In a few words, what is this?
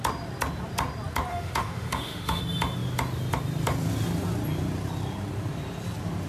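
cleaver chopping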